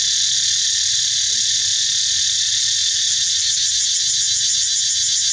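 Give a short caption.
Loud, steady chorus of insects: a dense, high-pitched shrill buzz with a fine, rapid pulse that does not let up.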